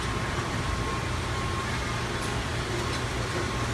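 Steady background drone of running machinery and ventilation on a factory floor: a constant low hum under an even hiss, with a faint steady high tone.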